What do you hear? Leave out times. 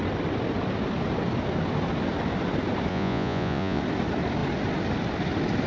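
A small waterfall running over granite rock steps: a steady, loud rush of water cascading into a pool.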